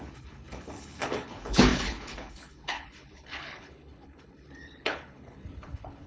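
A building's entrance door being pushed open and swinging shut: a run of knocks and clunks, the heaviest thump about one and a half seconds in, mixed with rustling and footsteps.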